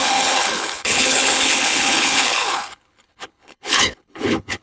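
Ryobi cordless screwdriver motor whirring in two runs, about a second and about two seconds long, its pitch dropping as each run winds down while it backs out the drive-bay screws. After that come a few light clicks and rattles of the metal drive bay being handled.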